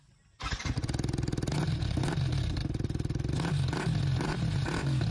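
Yamaha R15 V4's 155 cc single-cylinder engine starting about half a second in, then running and being revved in short repeated blips through its refitted exhaust with the dB killer in place.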